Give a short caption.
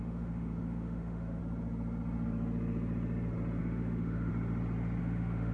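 John Deere 2640 tractor's diesel engine running steadily under load while pulling a three-bottom plow.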